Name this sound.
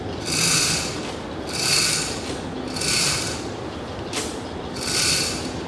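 pulley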